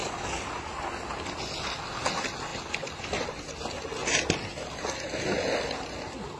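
Snow shovels and dragged plastic grid panels scraping over slushy snow on pavement, a rough continuous scraping with a few sharper knocks, the loudest about four seconds in.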